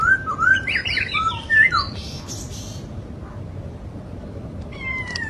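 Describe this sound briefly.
Black-throated laughingthrushes singing.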